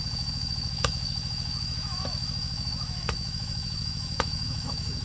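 Crickets or similar insects singing a steady, unbroken high-pitched trill, over a steady low hum. Sharp knocks come about once a second, the kind made by a blade or tool striking.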